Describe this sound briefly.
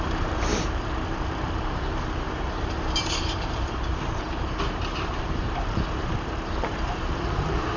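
SEPTA Silverliner IV electric multiple-unit train approaching.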